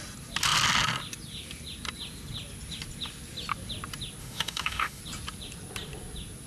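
A red plastic toy semi-truck cab being handled and turned over, giving light plastic clicks and a loud rustle about a second in. A bird chirps repeatedly in the background with short falling notes.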